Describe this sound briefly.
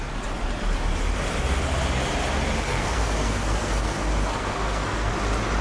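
Road traffic noise.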